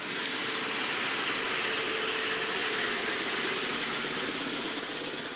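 Passenger coaches rolling past at close range behind a diesel locomotive: a steady rush and rumble of wheels on rail, with the locomotive's engine note fading away, the whole sound easing off near the end.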